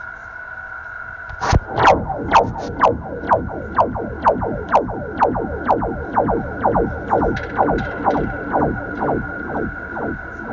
Mega Bridge, Bangkok cable pows